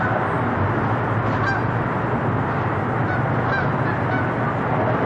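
Steady distant rumble of a Boeing 747's four jet engines climbing out after takeoff, with a few short, high calls from an animal source on top, about two seconds apart.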